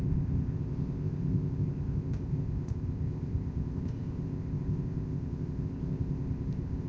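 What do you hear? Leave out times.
Cabin noise inside a Boeing 737 MAX 8 during the takeoff roll and initial climb: a steady low rumble of the CFM LEAP-1B engines at takeoff thrust and rushing air, with a faint steady whine above it.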